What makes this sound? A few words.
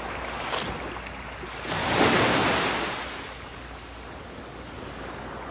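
ocean waves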